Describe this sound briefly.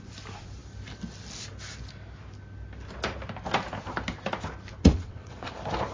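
Cover paper of a diamond-painting canvas rustling and crinkling as it is laid back over the glued canvas and smoothed down by hand.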